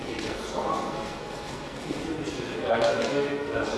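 Speech: a voice talking in a large, echoing hall, with no other sound standing out.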